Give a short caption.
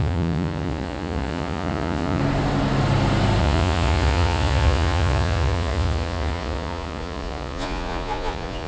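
A city bus engine pulling away and driving past.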